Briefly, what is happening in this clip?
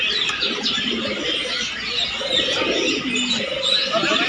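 Domestic pigeons cooing over and over in low, repeated bursts, with the high chirping of small birds running underneath.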